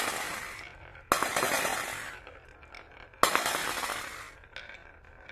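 Glass marbles rolling off a wooden slope track and dropping into a stainless steel bowl of marbles. One clinking clatter is dying away at the start, then two more come suddenly, about two seconds apart, each ringing out over about a second, with faint small clicks between.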